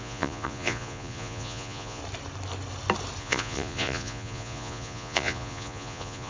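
Pot of noodles in broth cooking on the heat, a steady sizzling hiss with scattered sharp pops and clicks at irregular times, over a low steady hum. A wooden spatula stirs the noodles in the pot.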